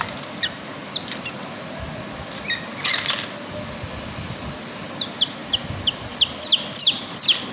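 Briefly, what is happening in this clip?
Baby chicks peeping in quick runs of short, high, falling peeps, in several bouts, with a few sharp knocks from the wire cage early on.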